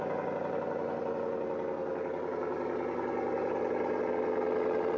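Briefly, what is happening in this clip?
GMC Sierra's 6.2-litre V8 cold-started through a Borla S-Type cat-back exhaust.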